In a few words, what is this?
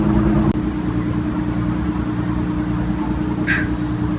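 hum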